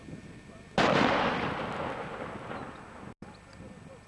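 A single loud explosive bang about a second in, its echo rolling off across the open valley and dying away over about two seconds.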